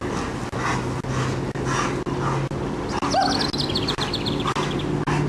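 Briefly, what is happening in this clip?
Two Boerboel dogs playing rough together: a run of short noisy breaths and scuffles.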